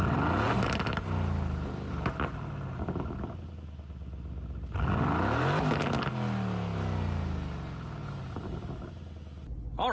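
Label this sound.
car exhaust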